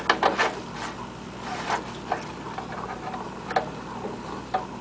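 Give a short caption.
Small sharp clicks and taps from handling the oil dipstick and filler of the lawn tractor's 8 hp Briggs & Stratton engine while its oil level is checked.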